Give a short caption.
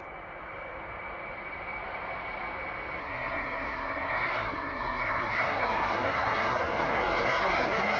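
Airbus A330 jet engines at takeoff power, growing steadily louder, with a high whine that sinks slightly in pitch as the airliner rolls and lifts off.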